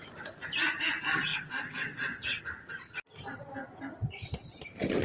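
A flock of fancy pigeons flapping and jostling as they crowd to feed, with a quick run of repeated bird calls, about five a second, in the first half and a burst of wing flapping near the end.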